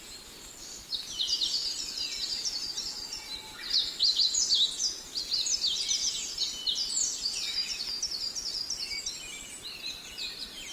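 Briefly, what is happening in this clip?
Birds chirping and twittering in busy bouts of rapid, high notes, with short lulls between bouts.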